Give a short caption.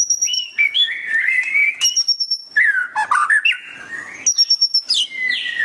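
White-rumped shama (murai batu) singing continuously: a long, varied run of rich whistles, quick trills and sweeping notes in rapid phrases, broken by a few short pauses.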